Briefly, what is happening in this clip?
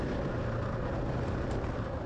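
Enduro dirt bike engine running hard under race load, its pitch rising and falling as the throttle opens and closes.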